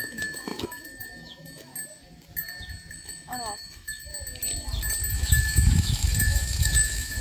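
Livestock bleating a couple of times, with a faint steady high tone throughout and a low rumble building from about four and a half seconds in.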